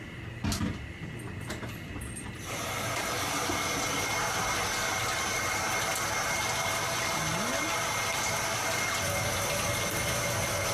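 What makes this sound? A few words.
faucet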